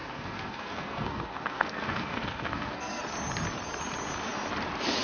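Wind buffeting the microphone over the low rumble of a mountain bike rolling on a trail, with scattered knocks. A faint, thin, high chirping tone sounds for under two seconds about two and a half seconds in, and a short hiss comes near the end.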